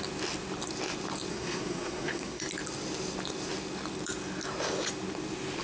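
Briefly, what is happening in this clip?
A person chewing a mouthful of oatmeal square cereal in milk.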